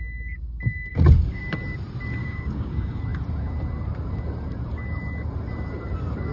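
Road noise inside a moving car, with a loud thump and rush about a second in that fits a power window going down, and a high short beep repeating about once a second.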